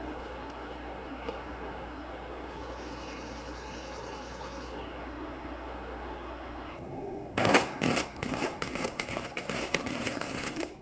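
Electric arc welding: a loud, irregular crackling arc for about three seconds, starting about seven and a half seconds in and cutting off sharply, as sheet steel is tacked. A steady low electrical hum runs before the arc strikes.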